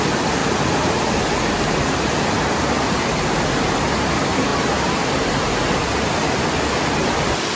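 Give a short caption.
Waterfall and its stream rushing and splashing over boulders.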